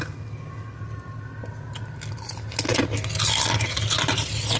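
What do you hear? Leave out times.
Thin, crunchy freezer frost ice being chewed.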